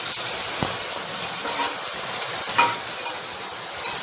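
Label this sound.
frying pan stirring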